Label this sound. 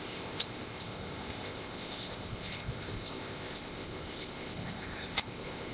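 insects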